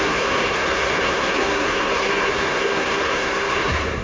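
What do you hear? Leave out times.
Handheld hair dryer blowing hair.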